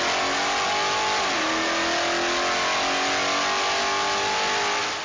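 Modified Toyota Tundra pickup's engine run at high revs under load on a chassis dynamometer. It holds a loud, steady pitch with a heavy hiss over it, and the pitch dips briefly about a second in before holding again.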